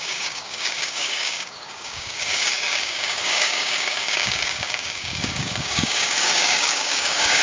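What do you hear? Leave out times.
A magnesium and strontium chloride hexahydrate thermite-type mix catching and burning with a hiss.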